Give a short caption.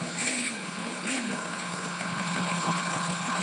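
Small two-stroke nitro (glow-fuel) engine of a radio-controlled truck idling steadily, with a few brief rises and falls in pitch.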